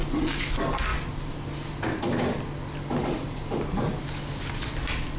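A string of short knocks and clicks, the loudest about two seconds in, over a steady low hum.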